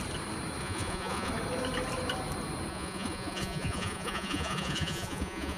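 Fire of diesel-soaked rags and biomass pellets burning in a furnace's open combustion chamber: a steady rushing noise with scattered light crackles.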